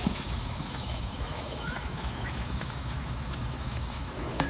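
Crickets trilling steadily in a high, continuous tone, with a fainter chirp repeating evenly underneath. One short click near the end.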